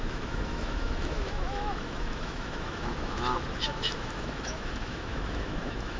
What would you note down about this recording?
Birds and cars around the pound